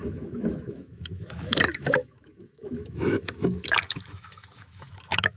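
Sea water sloshing and splashing around an action camera held at the surface as it goes under and comes back out: a muffled rumble broken by several sharp splashes.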